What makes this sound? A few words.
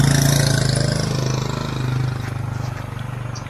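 motorcycle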